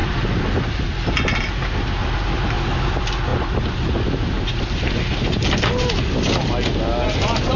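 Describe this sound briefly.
Fishing boat running at sea: a steady engine drone mixed with wind buffeting the microphone and the rush of the wake.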